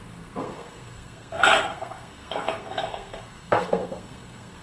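Small Onta-yaki stoneware toothpick holders being set down and shifted on a table: several ceramic knocks and clinks, the loudest about one and a half seconds in and another sharp one near four seconds.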